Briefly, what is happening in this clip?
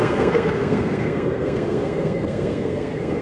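Heavy tractor-trailer dump truck going past at speed.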